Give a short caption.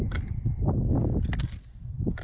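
Hand rummaging through a plastic tackle box of lures: hard baits clicking and rattling against the box's compartments in a string of short, irregular clicks, over a steady low rumble.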